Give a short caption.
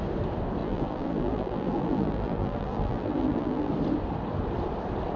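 Steady, low wind rumble on a chest-mounted GoPro's microphone from riding a road bike, with road traffic noise mixed in that swells a few times.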